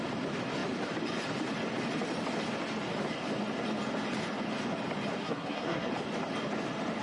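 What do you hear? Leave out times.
Pakistan Railways Bolan Mail passenger train running through at speed, heard from beside a coach: a steady rush of wheels on the rails and passing air.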